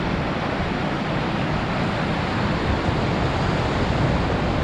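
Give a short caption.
Ocean surf breaking and washing up the beach in a steady rush, with wind noise on the microphone.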